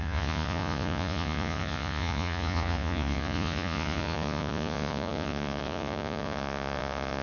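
Microbus engine running, heard from inside the passenger cabin with its road and body noise. It gets loud about half a second in and eases off near the end.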